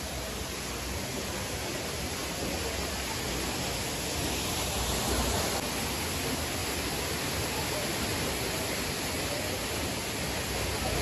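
Steady rush of a waterfall and its rocky stream, an even hiss of falling and running water.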